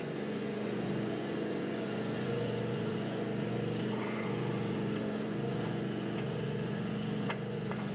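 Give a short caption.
A motor running steadily with a low, even hum, and scattered clicks and knocks of hands and tools working at a truck's fuel filter and its drain container.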